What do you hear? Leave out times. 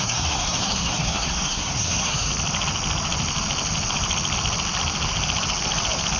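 Steady chorus of insects, a continuous high buzzing hum, over a low rumble.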